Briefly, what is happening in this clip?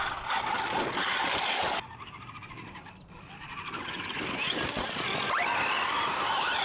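Electric motors and geared drivetrains of 2.2-scale RC rock crawlers whining, the pitch rising and falling as the rigs climb dirt slopes.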